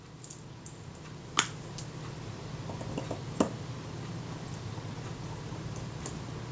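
Small metal clicks as chrome screws and a screwdriver are worked into the top cover of a Kodak Retina IIIc camera. Two sharper clicks come about one and a half and three and a half seconds in, with a few fainter ticks, over a faint steady low hum.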